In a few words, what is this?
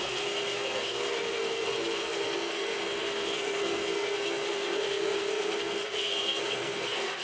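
bandsaw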